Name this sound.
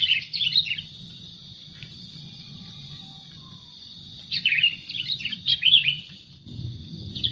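bulbul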